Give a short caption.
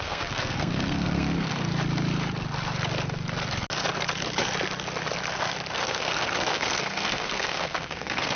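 Plastic instant-noodle packets crinkling continuously as several are handled and opened by hand at once.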